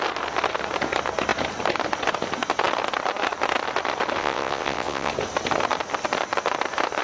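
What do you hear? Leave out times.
Fireworks crackling in a dense, continuous stream of pops and cracks from many bursts at once.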